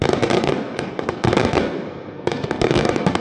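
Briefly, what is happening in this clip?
Daytime fireworks.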